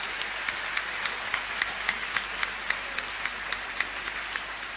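Audience applauding, settling into claps in unison at about four a second.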